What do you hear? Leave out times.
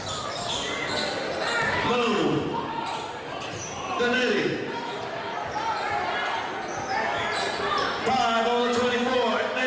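A basketball being dribbled on a hardwood gym floor.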